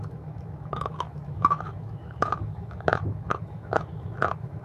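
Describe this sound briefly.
Close-miked chewing of crisp chips.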